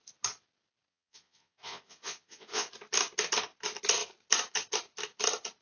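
Rapid small clicks, about five a second and starting about one and a half seconds in, from a Torx screwdriver driving a screw into the plastic cyclone housing of a Dyson Cinetic Big Ball vacuum.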